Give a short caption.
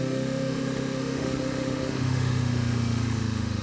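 2019 Kawasaki Z400's parallel-twin engine with an Akrapovič exhaust, heard from the rider's seat.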